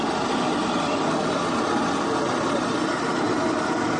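Jalebi batter frying in a wide pan of hot oil, giving a steady sizzle.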